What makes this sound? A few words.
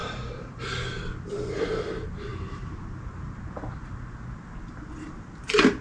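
breathing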